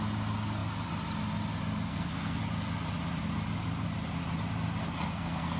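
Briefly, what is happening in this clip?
Scag Tiger Cub zero-turn mower with a 61-inch deck running steadily under load while mowing grass.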